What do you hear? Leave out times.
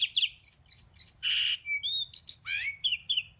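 Asian pied myna singing.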